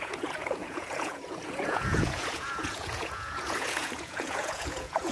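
Wind blowing on the microphone over open floodwater, with one strong gust about two seconds in, and water moving in the background.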